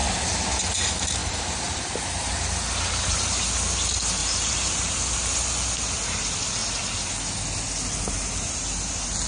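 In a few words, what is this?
sprinkler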